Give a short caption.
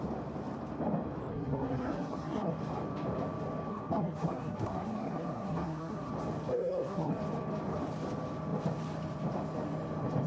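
KiHa 100 diesel railcar running along the line, heard from inside the passenger cabin: a steady rumble with wheels clicking over the rail joints.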